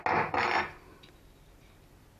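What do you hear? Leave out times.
Metal-on-metal clicks and scraping from a multi-tool working the pilot nut against the flywheel on a model engine's crankshaft.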